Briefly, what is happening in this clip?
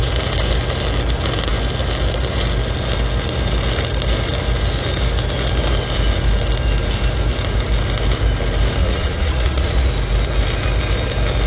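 Shielded metal arc (stick) welding with a 1/8-inch 7018 electrode at 127 amps, the arc crackling and sizzling steadily as the bead is run, over a low rumble.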